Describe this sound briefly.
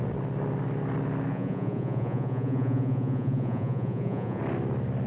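Lockheed Super Constellation's four radial piston engines and propellers droning steadily on approach with the landing gear down, with a fast even propeller beat.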